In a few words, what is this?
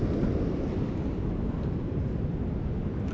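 wind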